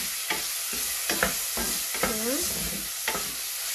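Sliced pork frying with onion, garlic and ginger in a stainless steel pan, sizzling steadily while a wooden spatula stirs it, scraping and knocking against the pan about twice a second.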